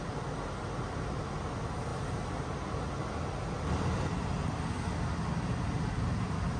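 Passenger train running: a steady low rumble that grows louder about three and a half seconds in.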